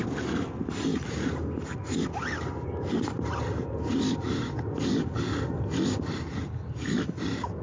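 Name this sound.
friction fire drill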